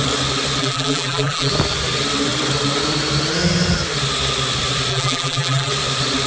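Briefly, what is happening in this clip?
Quadcopter drone's electric motors and propellers whining steadily, picked up at close range by a phone strapped to the drone's legs.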